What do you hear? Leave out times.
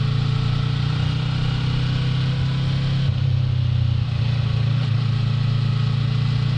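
Yamaha R3's parallel-twin engine running under way, recorded on board, its note dropping and rising again several times as the rider works the throttle through the bends.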